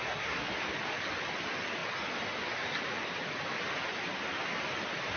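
Steady rushing of a swollen, muddy river in flood: an even, unbroken hiss of fast-moving water.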